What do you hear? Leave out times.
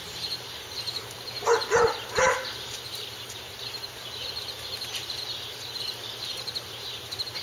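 A dog barking in short bursts.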